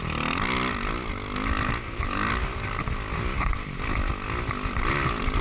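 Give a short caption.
Dirt bike engine running close to the microphone, revving up and down as the bike rides a rough, sandy trail.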